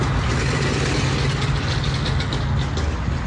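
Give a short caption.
Semi-truck diesel engine idling, a steady low rumble.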